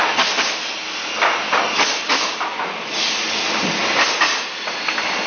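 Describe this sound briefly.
Pneumatic nailer firing nails into wooden pallet boards, sharp cracks in irregular quick runs with hissing air, mixed with the knock and clatter of boards being handled.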